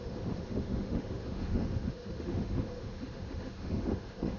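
Wind buffeting the camcorder microphone in uneven low gusts, with a thin steady hum under it.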